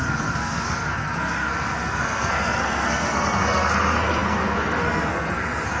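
Steady vehicle engine and road noise, with a car passing close by about four seconds in, its rumble swelling and then fading.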